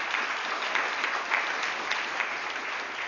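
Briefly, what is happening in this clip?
Audience applauding steadily in a hall, many hands clapping at once.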